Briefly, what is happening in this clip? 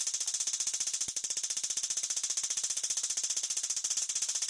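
High-voltage spark gap fed by a neon sign transformer, firing continuously as a loud, steady, very rapid crackling buzz.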